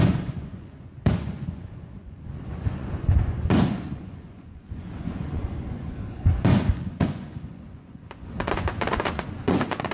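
Fireworks going off: a series of loud bangs a second or more apart with rumbling echo between them, then a quick run of crackling pops about eight and a half seconds in.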